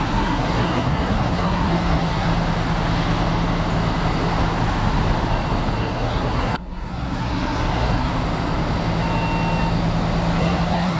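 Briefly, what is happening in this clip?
Steady road traffic noise, with vehicles passing close by, over a constant low engine drone.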